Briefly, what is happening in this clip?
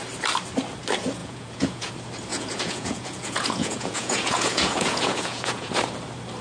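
Pit bull chewing a hard treat: irregular crunches, chomps and mouth smacks, some louder than others.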